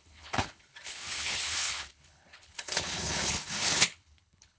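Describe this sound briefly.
Large cardboard box being handled on a table.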